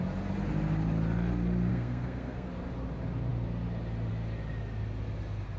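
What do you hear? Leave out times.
A nearby engine running.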